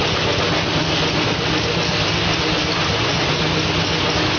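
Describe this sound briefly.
Keck-Gonnerman steam traction engine running steadily while belted to a sawmill, with a continuous rushing hiss that grows stronger in stretches.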